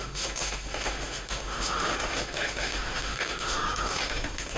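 Hands working the cardboard casing of a Vaisala RS80 radiosonde: the cardboard rustles and crinkles, with many small scattered clicks and scrapes as flaps are bent back.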